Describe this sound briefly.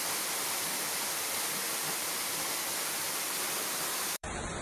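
Waterfall pouring into a plunge pool: a loud, steady rush of falling water.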